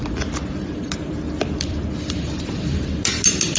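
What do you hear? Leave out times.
Thin folding laptop stand being folded and handled, its stainless steel panels clicking.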